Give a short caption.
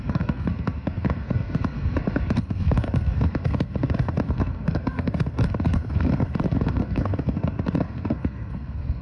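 Aerial fireworks shells bursting in rapid succession.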